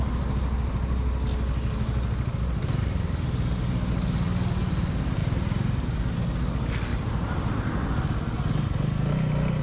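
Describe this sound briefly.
TVS Apache 200's single-cylinder engine running steadily at low revs as the motorcycle rolls slowly.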